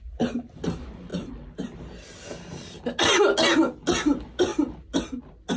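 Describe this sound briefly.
A woman coughing hard and repeatedly after inhaling bong smoke.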